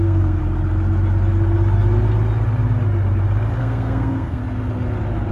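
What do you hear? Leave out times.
Heavy construction vehicle's diesel engine running steadily.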